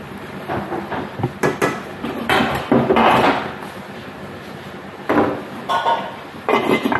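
Metal spoon and steel lid clattering against a cooking pot: a run of separate knocks and scrapes, busiest about three seconds in and again near the end.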